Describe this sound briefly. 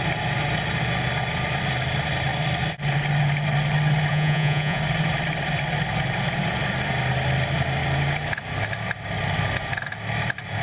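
Street stock race car's engine under racing throttle, heard from inside the cockpit. Its note rises and falls over and over as the driver accelerates and lifts, over a constant rush of noise.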